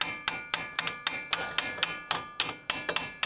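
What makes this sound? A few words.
hammer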